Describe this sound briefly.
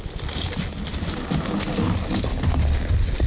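A mule walking under a rider, its hooves on a trail.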